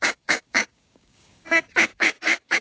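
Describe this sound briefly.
Mallard duck call blown close by.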